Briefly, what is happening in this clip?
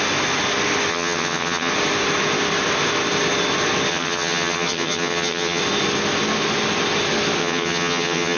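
Steady industrial machinery drone of a blast furnace cast house while iron is being cast.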